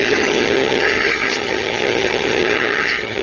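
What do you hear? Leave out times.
Dirt bike engine running hard at riding speed, heard from on the bike.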